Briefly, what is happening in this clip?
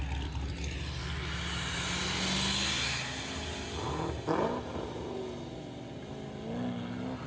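Cars accelerating hard past, engines revving.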